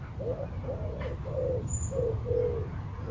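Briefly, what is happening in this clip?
A pigeon cooing in a long run of soft, low notes, with a small bird giving six short, thin, high chirps scattered through it.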